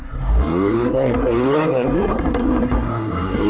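Mini Cooper car engine revved twice, its pitch climbing and falling back with each blip of the throttle.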